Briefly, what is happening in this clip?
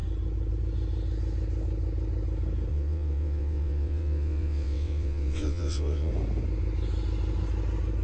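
Supercharged Chevy C10 short-bed pickup's engine running steadily, heard from outside the truck.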